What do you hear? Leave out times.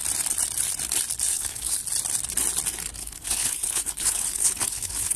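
Thin clear plastic bag crinkling and rustling as hands handle it and pull it open around a toy, a continuous stream of fine crackles.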